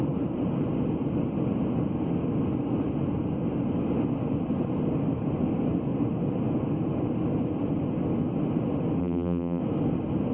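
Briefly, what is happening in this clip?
Steady cabin noise inside an Airbus A320 in flight: the constant drone of the jet engines and the air rushing past the fuselage, heard from a window seat, unchanging throughout.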